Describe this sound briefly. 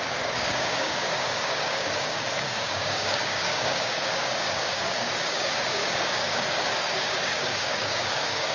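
Heavy rain falling: a steady, even hiss with occasional sharp ticks of single drops.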